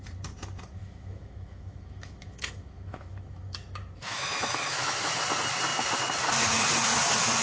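A few light clicks and knocks, then about four seconds in an electric hand blender with a whisk attachment starts whirring in flour and egg batter. It runs steadily and gets louder about two seconds later, as if switched to a higher speed.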